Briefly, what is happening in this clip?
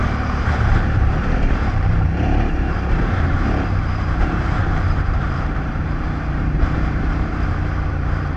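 Yamaha Ténéré 700's parallel-twin engine running steadily under way over an off-road track.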